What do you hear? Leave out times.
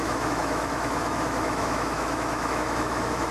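Deutz-Fahr tractor's diesel engine running steadily while towing a vehicle on a strap.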